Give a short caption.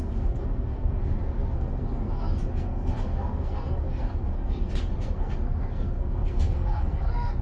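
Steady low engine and road rumble inside a city bus cruising along a highway, with faint voices now and then.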